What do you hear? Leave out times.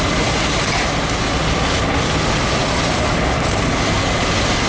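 Fire engines running steadily at the scene with a low engine drone and a faint steady whine, as their pumps feed the water jets; onlookers' voices murmur underneath.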